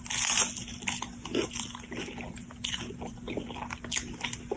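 A bite into a Doritos Locos taco's crunchy Doritos-flavoured hard corn shell, with a sharp crunch about a third of a second in, then faint, scattered crunches as the shell is chewed. A faint steady hum lies underneath.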